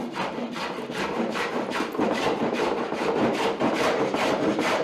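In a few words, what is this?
hand plane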